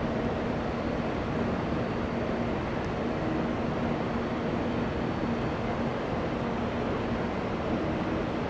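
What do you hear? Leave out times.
Jet airliner engines running, a steady rumble with a low hum.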